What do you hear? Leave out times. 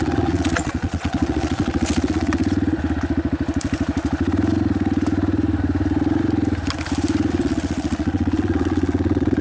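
Dirt bike engine running steadily as it rides a rough track, with scattered crunches and clicks from stones and gravel under the tyres.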